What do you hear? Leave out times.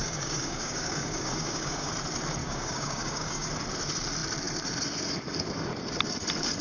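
Hot Wheels XL pedal go-kart rolling fast downhill: a steady rumble of its wheels on asphalt mixed with wind rushing over the camera microphone.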